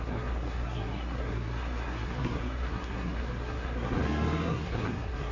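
Off-road vehicle engine running steadily while driving on a dirt road, its pitch shifting briefly about three and a half seconds in.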